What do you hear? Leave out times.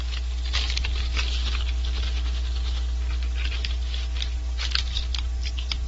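Gorebap whale-shaped snack crackers being chewed: irregular crisp crunches, heavier in a few clusters, over a steady low hum.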